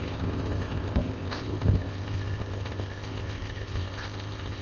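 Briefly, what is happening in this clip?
Volkswagen Sharan 2.0 TDI four-cylinder diesel idling steadily.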